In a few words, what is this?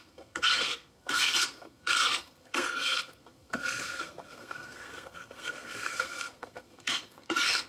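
spoon stirring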